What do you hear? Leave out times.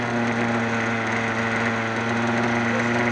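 X-Cell 60 radio-controlled helicopter's .60-size nitro glow engine and rotor running at a steady speed, heard from on board. The pitch holds level throughout.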